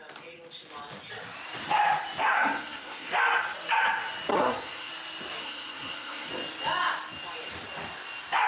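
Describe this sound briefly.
A dog barking in three bouts of short, sharp barks.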